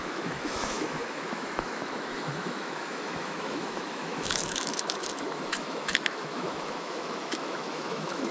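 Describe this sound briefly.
River water running steadily over a shallow rocky bed.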